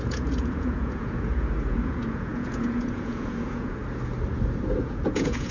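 Light clicks and a short crinkle from a plastic icing piping bag and kitchen foil being handled, loudest about five seconds in. Faint low cooing tones sound in the background.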